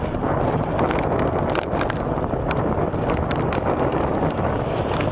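Gusty wind buffeting the microphone with rain falling, over the hiss of car tyres on a wet road.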